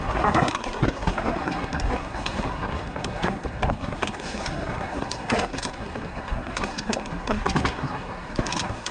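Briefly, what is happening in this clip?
Mountain bike ridden over a rough dirt trail: tyre noise on dirt and stones, with the bike rattling and knocking irregularly throughout.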